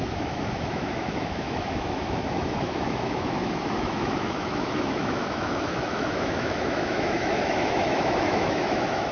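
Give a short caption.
Heavy surf from a rough sea at high tide.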